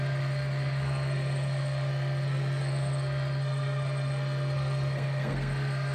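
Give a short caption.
Aircraft and machinery running steadily on a military airfield flight line: a low rumble with a high steady whine, the mix changing abruptly at cuts. In the last part a loud, steady low hum with several higher tones over it.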